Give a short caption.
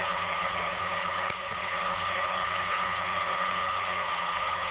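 Small multirotor drone's electric motors and propellers whining steadily in flight, heard from the drone itself.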